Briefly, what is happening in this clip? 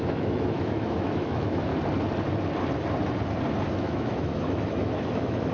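Potato washing and peeling machine running: its motor-driven brush rollers turn the potatoes under water spray, making a steady mechanical running noise mixed with spraying water and the potatoes tumbling.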